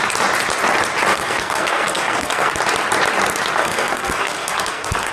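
Audience applauding: many people clapping together in a steady, dense patter.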